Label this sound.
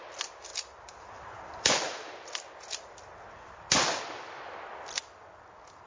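shotgun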